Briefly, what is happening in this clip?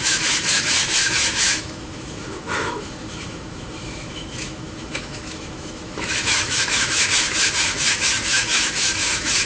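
Scroll saw blade cutting balsa wood.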